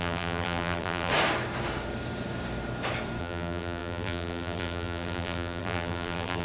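Short clatters and knocks of kitchen utensils over a steady machine hum; the loudest clatter comes about a second in.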